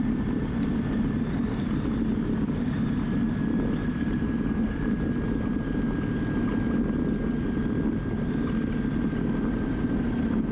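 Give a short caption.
Yamaha Viking side-by-side's single-cylinder engine running steadily while the vehicle drives along.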